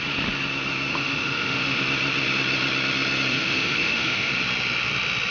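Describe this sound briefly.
Motorcycle engine running at a steady, even pitch while riding a lap of a track, over a constant hiss.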